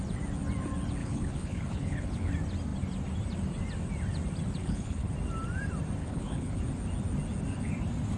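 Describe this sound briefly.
Many small birds chirping and calling in short rising and falling notes over a steady low rumble of background noise.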